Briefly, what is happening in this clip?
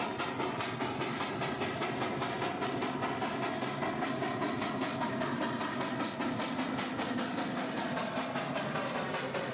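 Steam locomotive chuffing loudly and rapidly, the exhaust beats coming in quick succession.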